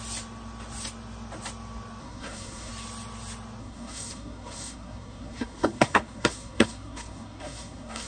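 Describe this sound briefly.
Steady hum of a running wall-mounted air conditioner, with household handling noises over it.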